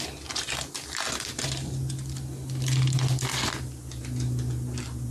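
Foil wrapper of a Pokémon trading card booster pack being torn open and crinkled by hand. There are a few sharp crinkles, the loudest right at the start and another about a second in.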